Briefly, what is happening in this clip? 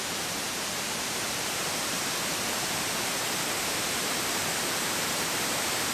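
River waterfall in heavy flow.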